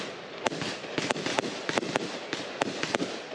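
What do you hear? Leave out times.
A 72-shot, 1500-gram firework cake firing in rapid succession.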